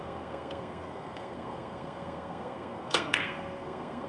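Carom billiard balls clicking: two sharp clicks about a fifth of a second apart, the cue tip striking the cue ball and then the cue ball hitting another ball, the second with a brief ring. Quiet hall room tone underneath.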